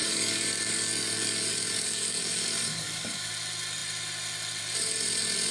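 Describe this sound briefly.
CNC mill spindle spinning a Stone Hopea burl wood ring blank while a fixed cutter turns a clearance pass, a steady machine whine with hissy cutting noise.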